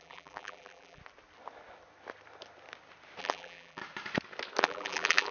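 Paintball markers firing in the woods: scattered single pops at first, then rapid strings of shots from about three and a half seconds in.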